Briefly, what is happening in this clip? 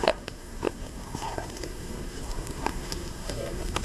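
Close-miked biting and chewing of hard white sticks.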